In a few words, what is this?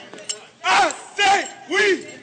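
men shouting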